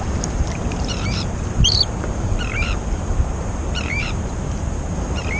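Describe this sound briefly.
Terns calling, a juvenile and its adult parent.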